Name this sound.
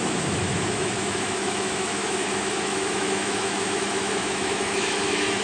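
ventilation fan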